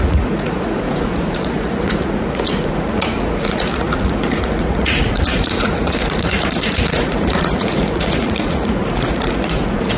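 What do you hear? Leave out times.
Clear plastic cup and thin film lid of a pickled sumomo (plum) snack crinkling and crackling as they are handled and the seal is peeled back.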